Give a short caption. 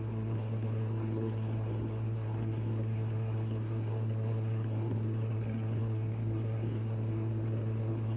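innoQ semi-automatic washing machine running.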